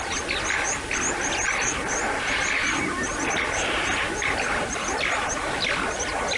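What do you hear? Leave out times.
A troop of banded mongooses keeps up a dense chatter of short contact calls.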